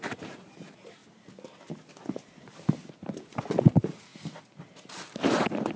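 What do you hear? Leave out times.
Irregular footsteps and small knocks on a hard floor, mixed with camera-handling noise.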